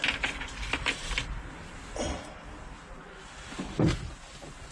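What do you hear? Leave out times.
Handling noise and scattered knocks as a wet metal valve wheel is lifted out of a plastic bucket and set down on a wooden workbench.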